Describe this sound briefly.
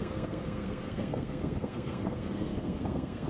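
Boat engine running steadily under way, with wind buffeting the microphone.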